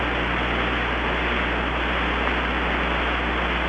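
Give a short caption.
Steady radio static hiss from the Apollo 11 television downlink.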